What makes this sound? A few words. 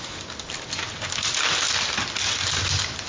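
rustling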